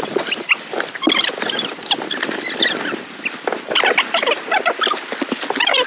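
Fast-forwarded time-lapse audio of people talking and working: voices sped up into a high-pitched chattering squeak, with rapid clicks and a sharp knock just over half a second in.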